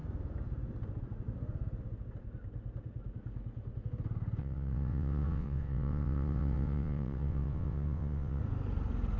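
Bajaj Avenger 150's single-cylinder engine running at low revs, then picking up about three and a half to four and a half seconds in and running on steadily louder.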